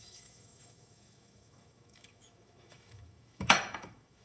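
A lemon squeezed by hand over a bowl of olives, its juice running off a spoon. It is quiet at first, then two short, sharp sounds come near the end, about a second apart.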